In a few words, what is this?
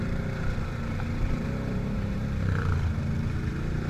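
ATV engine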